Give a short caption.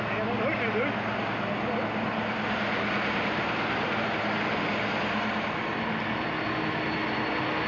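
Heavy tow truck's diesel engine running steadily.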